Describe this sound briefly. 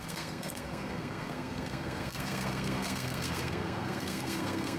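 Street traffic running past.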